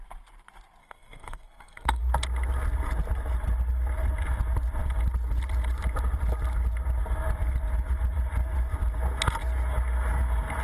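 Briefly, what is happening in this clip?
Mountain bike ride on gravel forest trails heard through an action camera.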